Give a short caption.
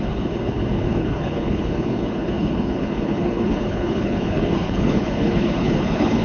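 The eight-cylinder English Electric diesel engine of a CP 1400-class shunting locomotive running steadily.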